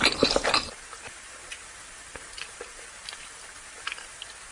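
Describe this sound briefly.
Close-miked eating sounds: biting into and chewing saucy chicken pieces and rice, with wet, clicky chewing noises.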